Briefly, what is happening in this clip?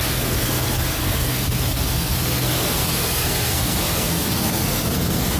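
Self-serve car wash pressure wand spraying water onto a car, a steady hiss of spray.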